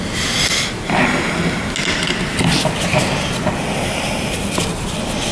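Small screws being driven with a hand screwdriver into the plastic housing of a battery's LED indicator panel: irregular light clicks and scrapes of the screwdriver and the parts being handled.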